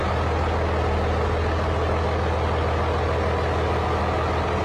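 Komatsu S6D140E-5 six-cylinder turbo diesel engine running steadily on a test stand after a rebuild, with a deep, even hum and no change in speed.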